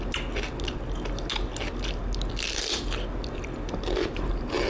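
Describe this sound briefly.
Close-miked eating: continual chewing and crunching as a meal of rice, fish and raw cucumber is eaten by hand.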